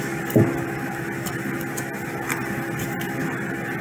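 A small pile of playing cards being cut by hand over a table: a soft tap about half a second in, then a few faint, scattered clicks of card edges.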